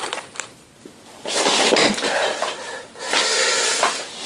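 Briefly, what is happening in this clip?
Plastic underlayment film crinkling and rustling as one sheet is lapped over another and pressed flat by hand on the floor.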